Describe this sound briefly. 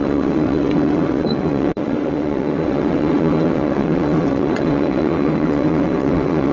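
Steady mechanical hum holding one constant low tone, with a few light clicks of a wooden spatula against the pan as bread rounds roast in ghee.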